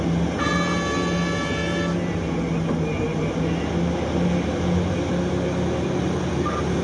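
Diesel engines of a Hitachi EX3600 mining excavator and a haul truck running with a steady, even drone during loading. A horn sounds once, for about a second and a half, just after the start.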